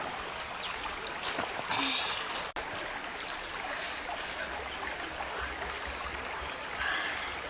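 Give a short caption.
Steady rushing of flowing water, like a trickling stream, with scattered light clicks.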